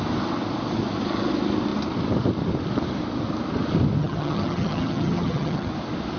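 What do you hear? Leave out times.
Wind buffeting the microphone over the steady rumble of breaking surf.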